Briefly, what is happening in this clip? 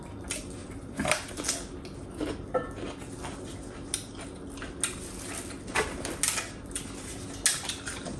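Eating a plate of dal, rice and vegetables: a utensil clinks and scrapes against the plate again and again, with chewing. A steady low hum runs underneath.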